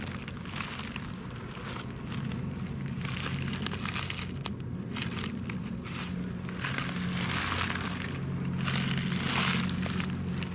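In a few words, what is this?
footsteps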